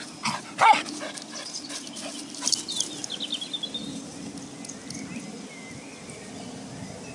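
Springer spaniel giving one loud, sharp bark about a second in, falling in pitch, with a few fainter yaps around it: excited barking for the ball to be thrown.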